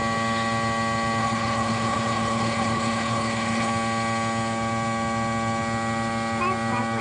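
Electric air compressor running, a steady hum with a constant pitch.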